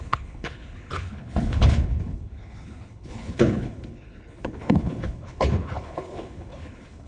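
A series of irregular knocks and clunks, about eight in all, with the loudest around one and a half seconds in and just before three and a half seconds in.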